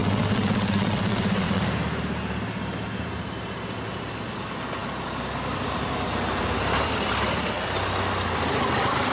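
Race trucks' diesel engines running at low speed as the trucks drive past. One is loud and close at first, then fades. A second comes closer and is loud again near the end, with a brief hiss of air about six and a half seconds in.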